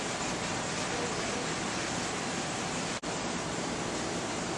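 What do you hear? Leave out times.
Steady, even rushing noise of ventilation and equipment cooling fans.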